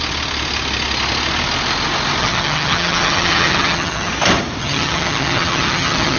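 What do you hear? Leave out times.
Ten-wheel dump truck's diesel engine speeding up and held at raised revs while the hydraulic hoist tips the bed and the soil slides out.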